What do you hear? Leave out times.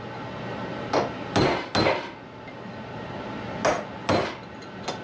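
Hammer striking a steel drift to knock a bearing race out of a mower spindle's cast housing: sharp metal-on-metal blows in quick runs of three to six.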